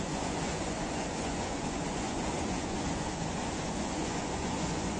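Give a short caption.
Long freight train of open wagons running through at speed: a steady, loud rumble and rattle of steel wheels on the rails that does not let up.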